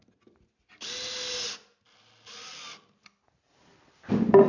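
Cordless drill/driver driving screws into a wooden table shelf: the motor runs for under a second, stops, then makes a shorter, quieter run. Near the end comes a louder burst of knocking and handling noise.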